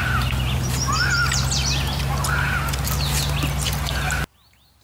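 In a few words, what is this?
bird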